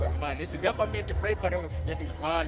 Hillbrow, Johannesburg, South Africa - hawkers
A recording of Ras, a hawker who makes a living selling sweets, cigarets & clothing of the streets. He's from Malawi.